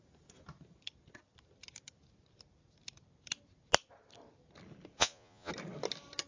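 Plastic Lego pieces clicking and knocking as they are handled and pressed together onto a Lego train base: scattered sharp clicks, the two loudest about four and five seconds in, with some rustling near the end.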